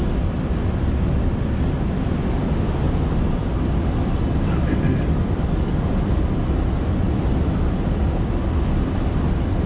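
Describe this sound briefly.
Steady in-cab drone of a Scania R580's V8 diesel engine and its tyres on the road, heard from the driver's seat while the truck cruises at an even speed.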